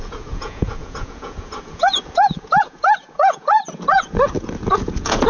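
Dog panting, then, about two seconds in, whining in a quick run of short high cries, about three a second, with louder whines near the end.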